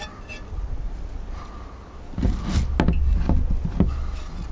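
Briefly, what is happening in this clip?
Sharp, worn edge of a steel bucket trowel cutting fibreglass scrim mesh tape pulled off the roll on a hard work board.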